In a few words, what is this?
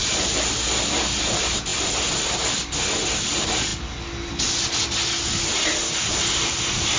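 spray gun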